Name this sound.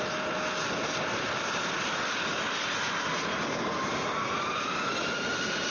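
jet engine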